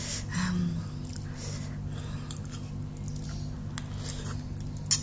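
A person chewing and biting a mouthful of fried instant noodles, with faint small mouth and utensil clicks. There is a sharp click about four and a half seconds in, over a steady low hum.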